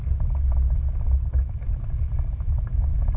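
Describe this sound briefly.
Wind rumbling on the microphone and tyre noise from a moving semi-recumbent tandem bicycle, with scattered light clicks and rattles from the bike.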